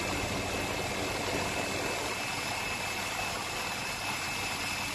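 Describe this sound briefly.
Steady helicopter engine and rotor noise heard from on board, a constant low hum with a thin high turbine whine over it.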